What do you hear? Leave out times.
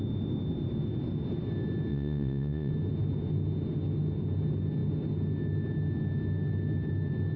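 Steady drone of a turboprop airliner's engines and propellers heard from inside the passenger cabin.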